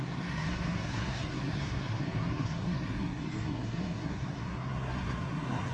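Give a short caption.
Claas Dominator 208 combine harvester's diesel engine running steadily at working revs while it harvests sunflowers, a constant loud drone with a low hum.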